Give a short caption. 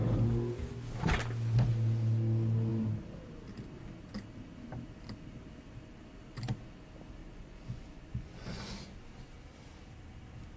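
Small scissors snipping fabric, heard as scattered light clicks while appliqué fabric is trimmed close to an embroidery stitch line.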